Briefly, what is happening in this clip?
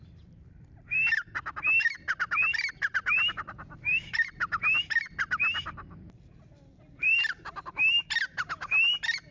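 Grey francolin (teetar) calling.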